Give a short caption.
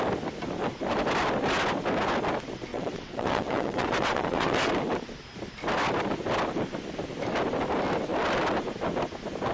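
Wind gusting against an outdoor nest-camera microphone.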